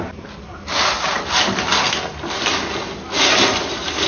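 Wooden spatula scraping and stirring spice powders through oil in a nonstick frying pan, in rough spells, with a louder spell about three and a half seconds in as fried chicken pieces are tipped in by hand.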